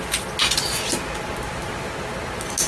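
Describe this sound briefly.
A few short clicks and rustles of thin metal die-cutting frames being picked up and laid onto cardstock.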